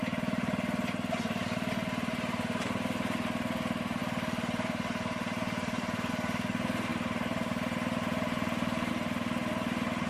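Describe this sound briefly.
Engine of an orchard aerial work platform (engine-driven lift truck) running steadily at a constant speed, a loud even hum with no revving or change in pitch.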